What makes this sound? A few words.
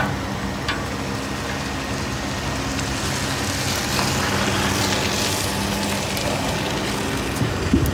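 barrel smoker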